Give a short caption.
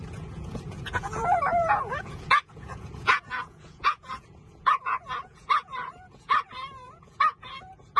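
Small dog whining.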